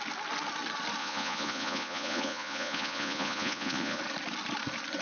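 Sur Ron X electric dirt bike on the move: the whine of its electric motor and chain drive wavers up and down in pitch with speed over a steady rushing noise.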